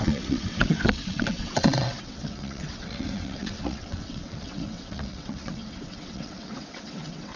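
A few sharp clicks and knocks of handling in the first two seconds, then a steady low rumble of wind on the microphone.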